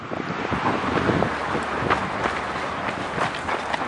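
Wind rushing over a handheld camera microphone, with irregular footfalls on a dirt path as people run.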